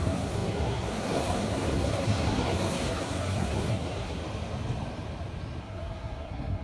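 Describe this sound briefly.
Odakyu 3000-series electric commuter train accelerating away: a motor whine rising slowly in pitch over the rumble of wheels on rail.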